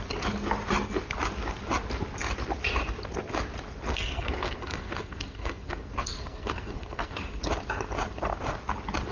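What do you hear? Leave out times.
Close-miked eating of young-radish-kimchi bibim noodles.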